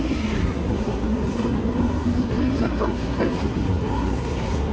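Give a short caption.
Subway train running, heard from inside the carriage.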